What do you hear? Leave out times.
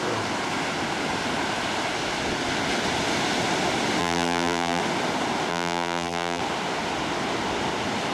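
Ocean surf breaking and white water washing around the shallows, a steady loud rushing wash of waves.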